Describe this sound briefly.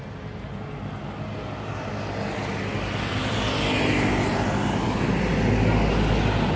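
A motor vehicle passing on the road close by.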